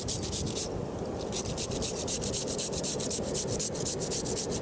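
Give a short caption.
Raw potato being grated on a handheld grater, a plastic frame with a metal grating blade.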